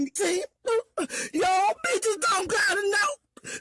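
A woman's voice making drawn-out, wavering sounds without words, several in a row with short pauses between them.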